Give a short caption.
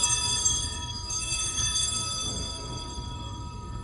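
Altar bell rung at the elevation of the consecrated host.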